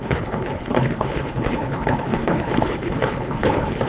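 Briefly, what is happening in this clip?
A whisk beating cornmeal into hot water in an enamelled cast-iron pot, with rapid clicking and scraping against the pot as the polenta is stirred to keep it from lumping.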